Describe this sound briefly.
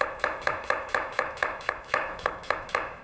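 Shun chef's knife slicing a halved onion with the grain on a wooden cutting board.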